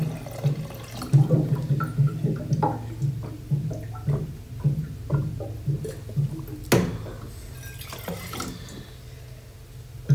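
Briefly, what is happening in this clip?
Someone drinking water: a few sharp knocks of the drinking vessel and water sloshing.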